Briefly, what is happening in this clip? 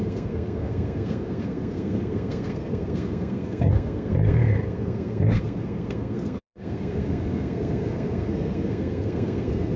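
Penned young livestock grunting, a handful of short grunts spread through, over steady low background noise.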